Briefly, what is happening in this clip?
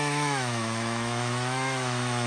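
Gas two-stroke chainsaw cutting wood, its engine pitch dipping as the chain is loaded in the cut.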